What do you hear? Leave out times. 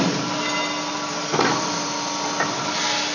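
Hydraulic pipe bending machine running with a steady hum.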